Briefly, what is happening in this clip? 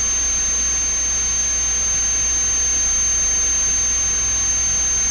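Steady electrical background noise: an even hiss with a low hum and a constant thin high-pitched whine, unchanging throughout.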